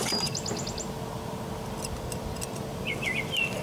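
A short sharp snap as a knife cuts through the trussing string holding the chicken to the rotisserie spit, followed by a faint steady hum; a small bird chirps a few quick falling notes near the end.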